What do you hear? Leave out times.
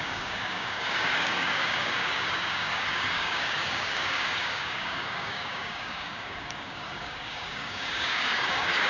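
Steam locomotive 73156, a BR Standard Class 5, sending out a loud, steady hiss of escaping steam.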